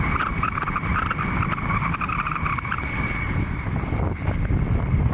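Heavy wind buffeting the microphone while riding along an open road. A steady high-pitched buzz runs over it and stops about five seconds in.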